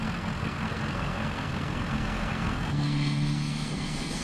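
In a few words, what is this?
truck engine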